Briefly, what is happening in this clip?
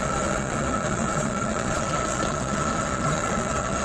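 Bathroom sink tap running in a steady stream.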